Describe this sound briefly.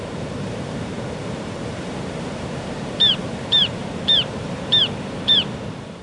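Sea surf washing steadily against the rocks, with short chirping calls of ruddy turnstones.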